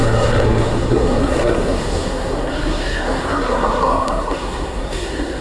Frappant. Treppenhaus zur Schülerausstellung. 31.10.2009 - Große Bergstraße/Möbelhaus Moorfleet
Frappant Treppenhaus zur Ausstellung 11